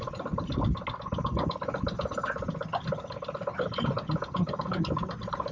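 Small outboard motor running steadily at trolling speed, with a fast, even run of small clicks over its hum.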